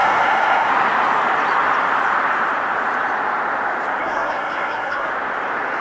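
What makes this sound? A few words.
traffic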